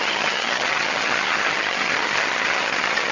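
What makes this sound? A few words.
applause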